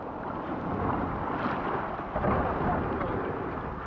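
Surf breaking and washing up a steep shingle beach around a small boat's hull: a steady, dull, low rumble of water and wind on the microphone.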